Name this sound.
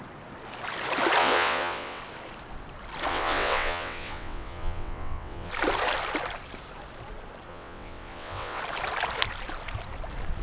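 lake waves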